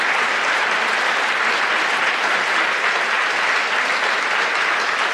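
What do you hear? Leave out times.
Audience applauding: a steady round of clapping from a large seminar crowd.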